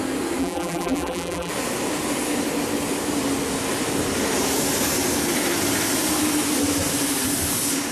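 A Meitetsu 6800 series electric train pulling into a station platform, its wheels running on the rails with a steady hum as it slows past. A high hiss builds in the second half of the arrival.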